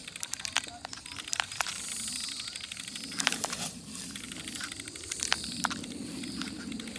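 Footsteps and rustling through dry grass and scrub on a hill trail, with irregular sharp clicks.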